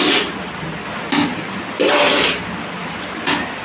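Straw brush and hand working in a plastic bucket of cement mortar: a few short scraping swishes, with two sharp knocks against the bucket.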